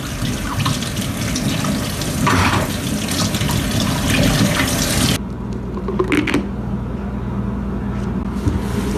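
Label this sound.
water; vitamin bottle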